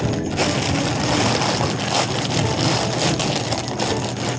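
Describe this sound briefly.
Plastic courier mailer pouch crinkling and crackling as it is pulled open by hand, with a few sharper crackles as the plastic gives.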